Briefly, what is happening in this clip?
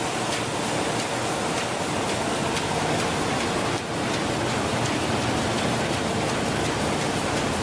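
RYOBI 758P eight-colour sheetfed offset press running: a steady, loud mechanical din of fast, even clatter and hiss from the feeder and printing units as sheets are fed.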